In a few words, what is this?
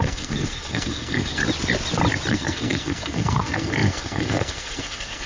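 pig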